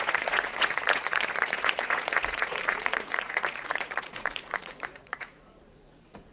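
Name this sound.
applause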